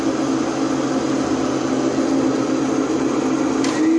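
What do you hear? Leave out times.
Electric blender running steadily, blending milk, strawberries and sugar into a strawberry shake.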